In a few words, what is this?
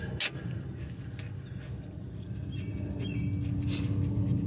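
wrench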